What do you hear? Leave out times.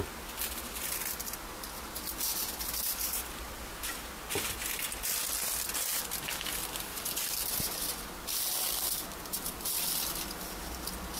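Aluminium foil crinkling and rustling faintly as it is handled and spread flat, in short, scattered spells.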